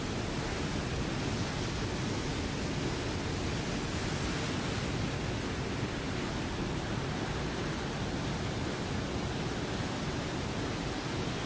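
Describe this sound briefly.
Loud, steady rush of churning white water thrown up along the hull of the aircraft carrier USS Ronald Reagan as it makes a high-speed turn.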